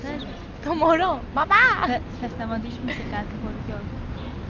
Αβέρωφ, Μέτσοβο, Ελλάδα - Morning in the church
Record by : Alexandros Hadjitimotheou
Αποκεντρωμένη Διοίκηση Ηπείρου - Δυτικής Μακεδονίας, Ελλάς, 3 August, 12:58